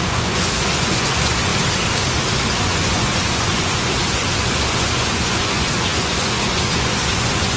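Steady rain falling, with a few faint drip ticks scattered through it.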